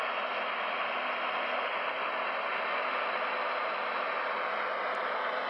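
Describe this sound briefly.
RC model crawler excavator running: a steady mechanical whir with a hiss from its electric drive and hydraulic pump.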